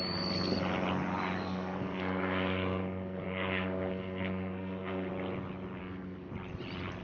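Electric trolling motor running with a steady low hum, fading near the end.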